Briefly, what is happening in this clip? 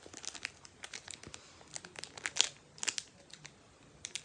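A plastic packaging wrapper being worked open by hand: irregular crinkling and sharp crackles.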